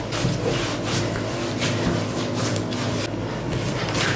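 Hands kneading soft dough on a floured silicone pastry mat: faint rubbing and pressing strokes, a few each second.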